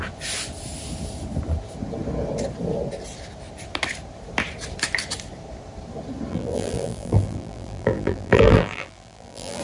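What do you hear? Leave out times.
Plastic case of a Wera Tool-Check Plus bit and socket set handled in the hands: rubbing and scattered light clicks from the case and its bits.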